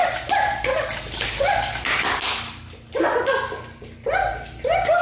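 Small dog whining in short repeated high cries, about two a second with a brief pause midway, as it paws at a metal pet gate, with sharp taps of its paws against the gate.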